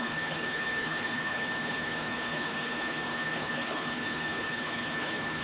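Steady background hum and hiss with a constant high whine, as from shop machinery running, with a couple of faint clicks.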